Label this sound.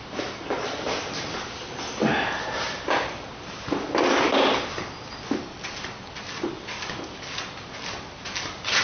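wiring harness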